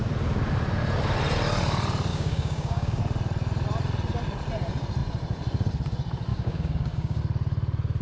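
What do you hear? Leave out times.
Motorcycle engine running while riding, with wind rushing over the microphone.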